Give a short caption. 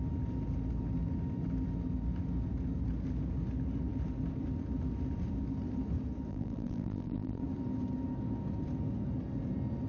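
Airbus A320neo's CFM LEAP-1A turbofan engines at takeoff thrust, heard from inside the cabin: a steady loud rumble with a thin, steady high whine over it.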